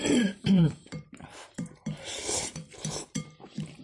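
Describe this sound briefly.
Ramen noodles being slurped and chewed.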